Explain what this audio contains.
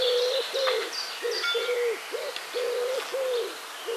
Sound effects > Other mechanisms, engines, machines
Someone shaping stone in a rural area of Wales